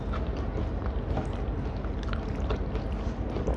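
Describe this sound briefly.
A person chewing and biting food close to the microphone, with many small wet mouth clicks over a steady low hum.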